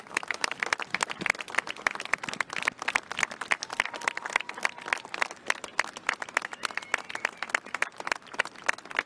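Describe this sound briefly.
A large outdoor crowd applauding, many hands clapping in a dense, steady patter throughout.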